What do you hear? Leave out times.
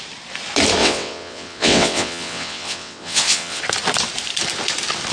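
Wood being chopped.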